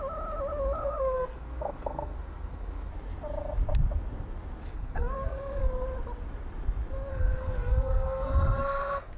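Chickens calling: a long drawn-out call at the start, a couple of short clucks, then two more long held calls in the second half.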